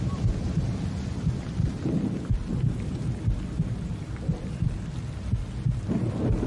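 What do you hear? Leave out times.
Thunderstorm.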